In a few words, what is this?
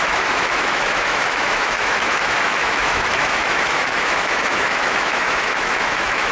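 audience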